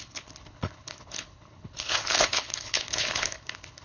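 Clear plastic sticker packaging crinkling as it is handled, in short scattered rustles that come thicker in the second half.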